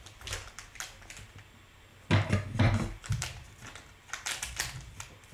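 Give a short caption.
Plastic cellophane wrapper of a trading-card pack crinkling and tearing as it is handled and ripped open, in irregular bursts of crackle.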